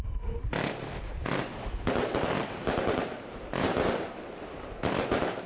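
Fireworks going off: a series of about seven loud bangs, roughly one a second, each with a short fading tail.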